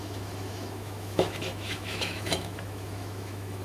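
Steel kitchen knife slicing dried chicken basturma on a wooden cutting board. A sharp knock of the blade on the board comes about one and a half seconds in, then a few softer scrapes and taps, and a second knock about a second later.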